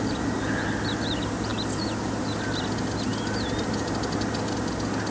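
Small birds chirping in short, high, up-and-down calls over a steady low rumble of open-air background, with a fast high ticking trill starting near the end.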